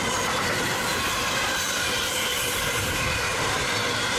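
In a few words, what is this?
train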